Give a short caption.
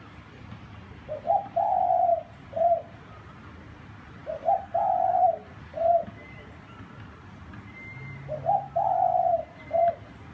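A dove cooing.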